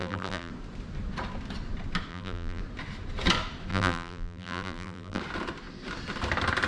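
Irregular light clicks, taps and scrapes of a gauge cluster's circuit board and plastic housing being handled and pressed into place.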